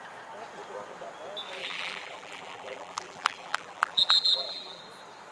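Referee's pea whistle blown in a short, pulsing blast about four seconds in, the loudest sound here, stopping play. A few sharp knocks come just before it, over faint distant shouting from across the field.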